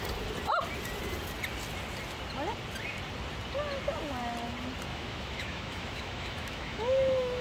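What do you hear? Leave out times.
Wild parrots calling in short, scattered calls.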